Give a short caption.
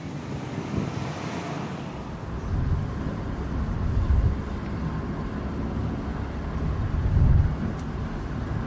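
A low rumble that swells and fades.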